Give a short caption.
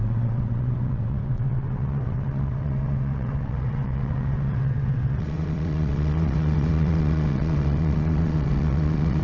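Exhaust of the 2023 Porsche 911 Carrera T's twin-turbo 3.0-litre flat-six under way: the revs climb through a gear.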